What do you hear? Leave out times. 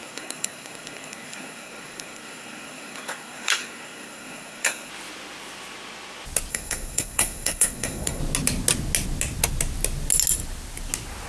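Small hard plastic model-kit parts clicking as they are pressed and snapped together.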